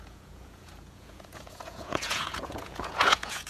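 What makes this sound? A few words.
book page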